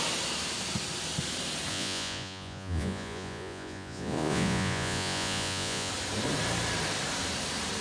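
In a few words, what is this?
car engine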